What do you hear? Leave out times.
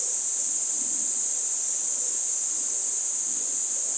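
Insects keep up a steady, high-pitched drone without a break.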